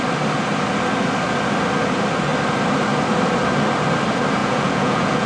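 Carrier 92% condensing gas furnace running on after its burners have shut off: the circulating blower moves air in a steady whoosh with a faint steady hum, purging the remaining heat from the heat exchanger.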